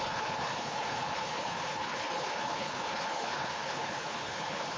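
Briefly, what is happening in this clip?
Hot-air heat gun blowing steadily: a rushing hiss with a steady whine from its fan motor.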